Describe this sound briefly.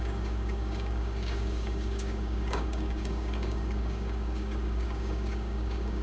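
Small metal clicks and taps of pliers working a pin out of a grandmother clock's movement.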